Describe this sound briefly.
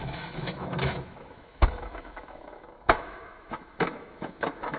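Irregular plastic clicking and clattering of a toy bus garage being worked by hand: its spring doors are pressed and snap, and small toy cars are moved about.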